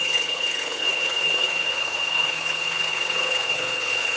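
Cordless Milwaukee drill running steadily, its hole saw cutting through the copper wall of a hot water cylinder, with a steady high-pitched ring over the motor.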